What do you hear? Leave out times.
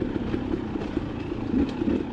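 Dirt bike engine running, its note rising and falling with the throttle, with frequent short knocks and clatter over the top.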